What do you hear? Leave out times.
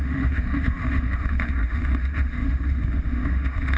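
Steady wind rumble on a bike-mounted camera's microphone as a Liteville 301 full-suspension mountain bike rides down rough singletrack, with the tyres rolling over dirt and stones and the bike rattling in many small clicks.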